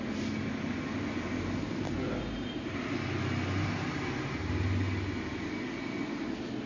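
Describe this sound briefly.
Steady mechanical hum and whir with a rushing noise underneath.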